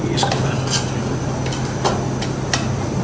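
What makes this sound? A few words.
kitchen utensils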